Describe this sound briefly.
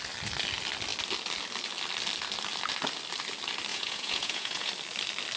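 Water pouring from a homemade bamboo shower spout and splashing onto the ground.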